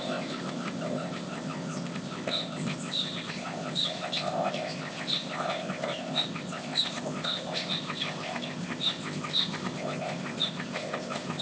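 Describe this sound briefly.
Mixed bird calls: plain chachalacas clucking low while they feed, under repeated high chirps from other birds.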